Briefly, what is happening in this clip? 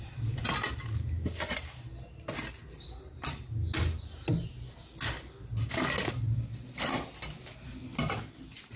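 Small hand spade scraping and scooping loose dry soil in a series of irregular strokes as soil is pushed back into a planting hole.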